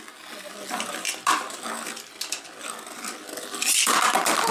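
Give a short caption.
Beyblade Burst spinning tops whirring and scraping around a plastic basin.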